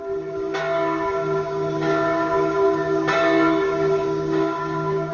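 Church bells ringing in a tower, struck again about every second and a quarter, the tones humming on between strikes.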